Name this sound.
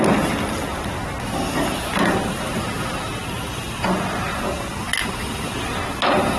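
grill lid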